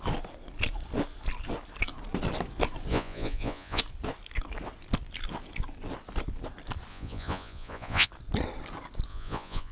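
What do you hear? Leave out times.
Close-miked biting and chewing of crisp round sandwich biscuits: many sharp crunches in quick succession.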